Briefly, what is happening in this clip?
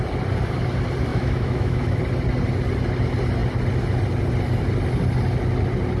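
Heavy diesel engines of a Komatsu PC1250 hydraulic excavator loading a Komatsu HD785 dump truck, running with a steady low hum.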